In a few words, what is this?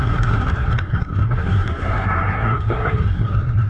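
wind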